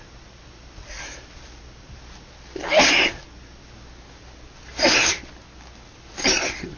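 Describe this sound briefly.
A person sneezing.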